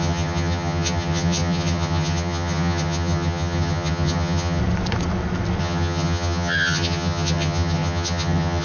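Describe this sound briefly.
Red bats crunching mealworms: a fast, uneven run of small crisp clicks.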